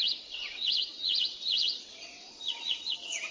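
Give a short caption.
Birds chirping and calling in many short high notes.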